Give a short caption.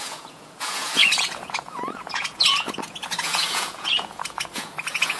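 Budgerigars chirping and chattering, a busy run of short, squeaky warbling calls with scattered clicks and rustles.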